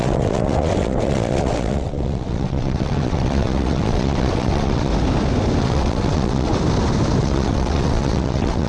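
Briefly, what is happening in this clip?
Toyota Tacoma rally truck driving fast on a desert dirt track: steady engine and tyre noise under heavy wind on the microphone.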